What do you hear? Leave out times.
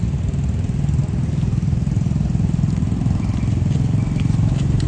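A small engine running steadily: an even low rumble, with a few faint clicks.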